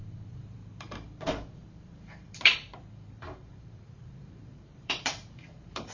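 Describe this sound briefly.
Angle brush stroking acrylic paint onto a canvas board: about a dozen short brush strokes at irregular intervals, some in quick pairs, over a faint low steady hum.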